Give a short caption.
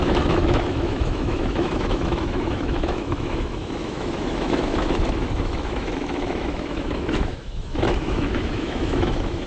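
2023 Evil Wreckoning mountain bike riding fast down a dirt trail: knobby tyres rolling over packed dirt and loose gravel, the bike rattling, with wind buffeting the action camera's microphone. The steady noise dips briefly a few times.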